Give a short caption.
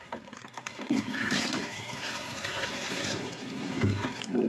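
A soapy kitchen sponge loaded with dish detergent, squeezed and kneaded by hands in rubber gloves over a stainless steel sink.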